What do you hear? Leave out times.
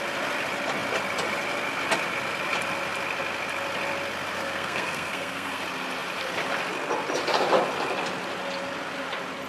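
Kubota farm tractor's diesel engine running steadily as it pushes and levels wet clay with its front blade, with a few sharp knocks scattered through.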